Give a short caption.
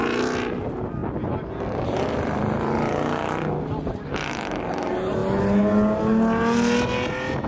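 A car engine revving hard in long pulls.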